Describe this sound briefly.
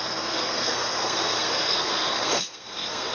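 Summer insect chorus.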